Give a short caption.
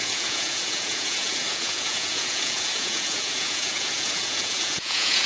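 Steady rush of water from a small waterfall running thin, with little water coming over.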